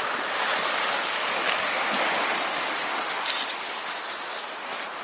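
Sea waves washing onto a shingle beach: a steady rushing hiss that eases a little near the end, with a few faint clicks of pebbles.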